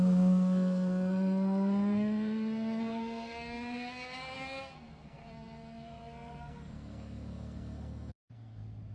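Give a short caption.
Motorcycles riding through a hairpin bend, their engines revving harder as they accelerate out of it, with the pitch climbing in several rising sweeps.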